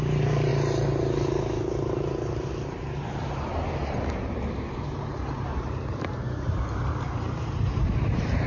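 Steady low rumble of road traffic, with a single sharp click about six seconds in.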